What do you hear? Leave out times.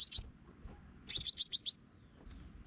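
Crimson sunbird call played as a trapping lure.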